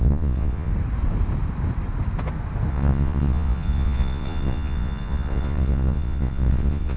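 Wind buffeting the microphone of a helmet-mounted camera while cycling, over a steady low rumble. About halfway through, a faint high-pitched whine sounds for two to three seconds.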